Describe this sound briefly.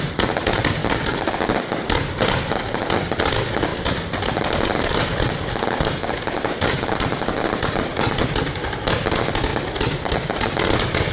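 Fireworks going off in ground launch racks at close range: a continuous, dense rapid crackle of cracks and bangs over a steady rushing hiss of spark jets.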